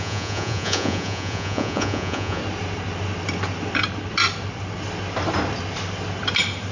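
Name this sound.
spoon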